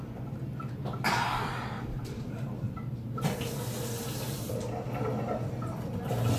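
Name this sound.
water tap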